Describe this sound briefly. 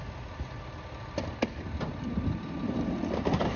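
A rear-loader garbage truck's diesel engine idles while a trash cart is tipped into the hopper by hand.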